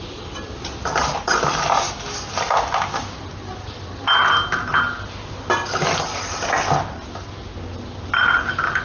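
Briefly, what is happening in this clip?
Metal serving spoon scooping spiced roasted cashews out of a stainless-steel bowl and tipping them into a glass bowl.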